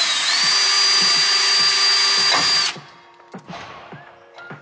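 Cordless drill running at full speed with its bit pressed against the steel of a pickup's spare-tire carrier, a high whine that rises and then holds steady; it stops suddenly about three seconds in. The bit is a wood bit and is not cutting into the hard metal.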